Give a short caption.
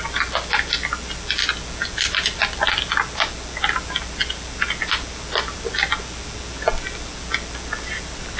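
Black plastic wrapping being cut with a knife and pulled apart.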